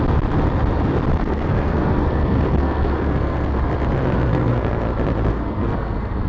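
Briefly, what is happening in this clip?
2010 Triumph Bonneville T100's 865 cc air-cooled parallel-twin engine running steadily under way in traffic.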